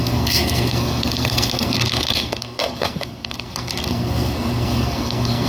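Thin plastic deli-cup lid being pried and pulled off a snake cup: crinkling plastic and sharp clicks, loudest about two and a half seconds in, then quieter handling of the cup. A low steady hum runs underneath.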